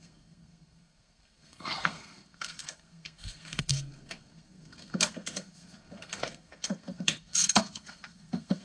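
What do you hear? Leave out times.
Hand ratchet clicking in short irregular runs, with sharp metallic clinks of tools and parts, as bolts are run in on a car engine.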